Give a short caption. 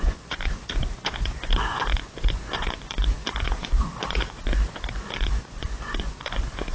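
A runner's footsteps on pavement and the jolt of each stride on a head-mounted action camera: a steady, even rhythm of low thuds with sharp little clicks.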